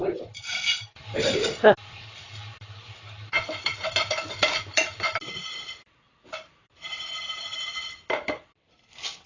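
Metal utensils clinking and a spoon stirring against a steel bowl and a frying pan, in several short bursts broken by sudden silent cuts. A sharp clink about one and a half seconds in is the loudest.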